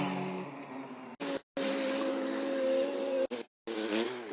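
Diesel engines of a JCB 3DX backhoe loader and a Sonalika DI 42 RX tractor running, in short clips joined by abrupt cuts with brief gaps of silence. The engine note falls in the first second, holds steady in the middle, and wavers up and down near the end.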